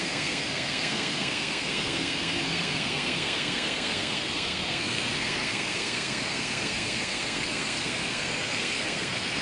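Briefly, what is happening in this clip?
Steady, loud machinery din of an industrial processing plant: a continuous hiss-like noise with a faint low hum underneath.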